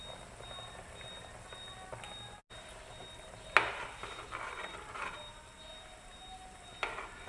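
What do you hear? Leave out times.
Metal ladle and spoon stirring soup in an aluminium pot.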